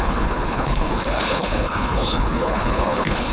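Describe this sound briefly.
Small songbirds calling in the background over a steady low hum.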